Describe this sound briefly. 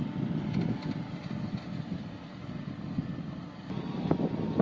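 Tractor engine running under load as it pulls a gravel mole drain plough through grassland, with a faint steady high whine. Wind gusts buffet the microphone.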